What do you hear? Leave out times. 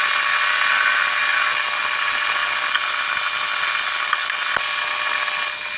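Rag wiping wood stain onto a pine board: a steady rubbing hiss.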